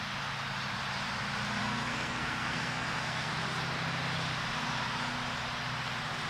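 A steady, low engine hum with a steady hiss over it.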